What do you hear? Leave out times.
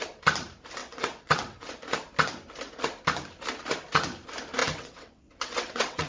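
Nerf blaster being primed and fired over and over to empty it.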